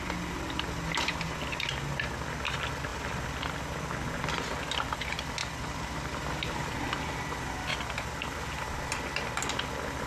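Irregular light clicks and clinks of a utensil against a pan and dish as cooked seafood is lifted out of its coconut-milk sauce, over a steady low hum.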